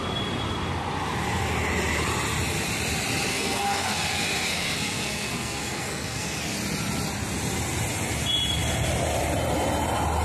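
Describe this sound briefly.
Road traffic: motorbikes, scooters and cars passing on a busy city road.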